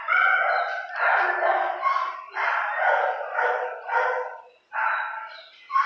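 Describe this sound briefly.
Dog vocalizing: a run of short, high whines and grumbles, one after another.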